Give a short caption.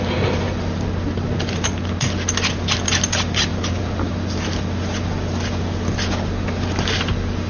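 Small metallic clicks and clinks of coax cable connectors being handled and screwed together.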